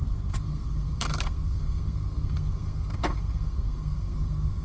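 A handful of short sharp plastic clicks and a brief rattle over a steady low rumble, as a hand works the plastic clip and fittings in a car's roof headliner. There are four clicks, with the rattle about a second in.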